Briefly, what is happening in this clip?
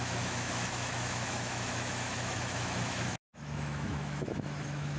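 Small boat's outboard motor running steadily at cruising speed, a steady low hum over the rush of water from the hull and wake.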